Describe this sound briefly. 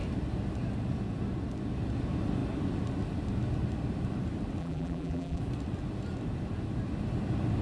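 Boeing 757-300 cabin noise during the climb after take-off: a steady low rush of engines and airflow, heard from inside the cabin behind the wing.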